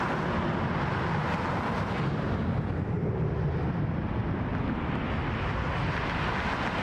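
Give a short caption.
Jet airliner engines running on the airfield.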